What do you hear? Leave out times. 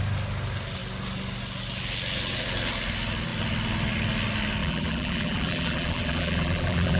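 Black Shark 800 remote-control tracked slope mower running steadily and mowing weeds, with its 764 cc two-cylinder gasoline engine at a steady working speed.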